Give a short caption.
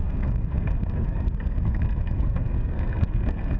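Steady, loud rush of flight wind buffeting the microphone of a camera mounted on a hang glider in flight, heaviest in a deep rumble and unbroken throughout.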